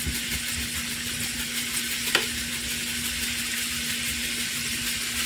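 Frozen mixed vegetables (broccoli, cauliflower and carrots) sizzling steadily in oil in a frying pan, with one light click about two seconds in.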